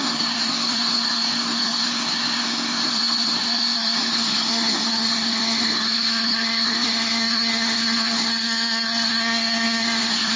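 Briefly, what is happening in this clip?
Rose engine's belt-driven powered cutting frame running: a small motor and round drive belts spin the cutter in a steady whine with several held tones.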